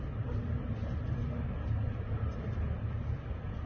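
Steady low rumble of outdoor background noise picked up by a phone microphone, with no distinct bangs or impacts.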